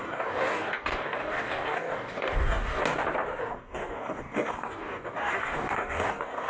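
Large sheets of drawing paper, taped together into a template, rustling and crackling as they are handled and pressed down, with a dull thump about two and a half seconds in. The sound is picked up by an overdriven camera microphone.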